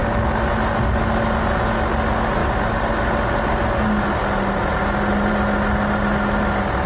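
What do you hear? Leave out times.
Heavy diesel earthmoving machinery running steadily.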